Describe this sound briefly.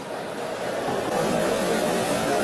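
Indistinct murmur of a crowd of spectators, steady.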